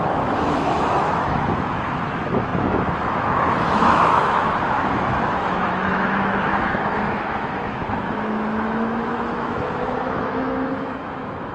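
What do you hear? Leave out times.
Steady outdoor traffic rumble.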